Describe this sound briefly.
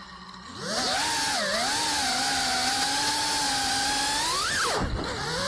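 FPV quadcopter's brushless motors spinning up.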